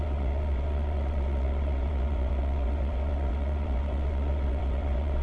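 Steady low hum of a running machine, with a few faint steady tones above it and no change throughout.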